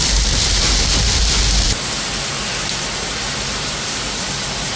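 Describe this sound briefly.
Heavy rain on a car, heard from inside the cabin as a loud steady hiss over a deep rumble.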